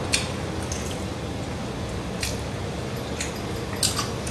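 Close-up chewing and wet mouth sounds of someone eating a fast-food burger, with about four short, sharp clicks spread through it.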